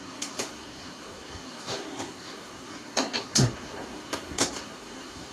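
Gas stove burner being turned back on and relit after going out: a scattering of sharp clicks and knocks, the loudest a little past three seconds in.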